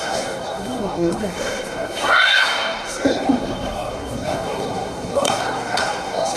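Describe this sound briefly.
Shouting and calls from coaches and spectators, echoing in a large hall during a wrestling bout.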